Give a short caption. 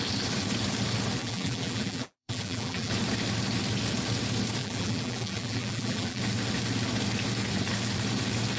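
Mayao fish pan-frying in a little oil in a non-stick wok: a steady frying sizzle.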